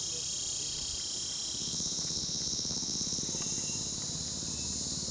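A steady, unbroken chorus of insects shrilling high, with a faint low rumble beneath it.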